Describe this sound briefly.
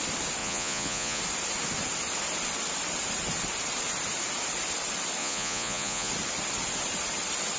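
Steady rush of a tall waterfall, over 20 m high, pouring down a rock face close by. It is running full with spring snowmelt.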